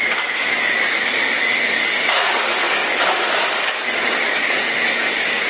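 Hydraulic scrap metal baler's power unit running with a steady whine, with a few sharp metal clanks a little before the middle.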